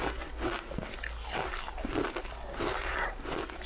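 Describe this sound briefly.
Refrozen crushed ice being bitten and chewed close to the microphone.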